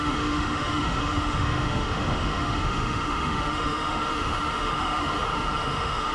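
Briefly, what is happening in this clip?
Beta RR50's 50cc two-stroke engine, with its rev limiter disconnected, accelerating hard.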